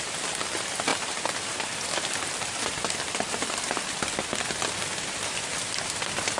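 Rain falling on forest leaves: a steady patter with many separate drops ticking sharply on the foliage.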